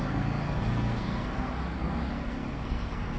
宜蘭市南津里, Yilan County - under the railroad tracks
In the bottom of the track, Traffic Sound, Birds, Trains traveling through
Sony PCM D50+ Soundman OKM II
Yilan County, Taiwan, 26 July 2014